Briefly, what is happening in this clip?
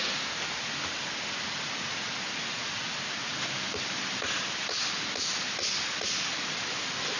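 Machete chopping into a dead log.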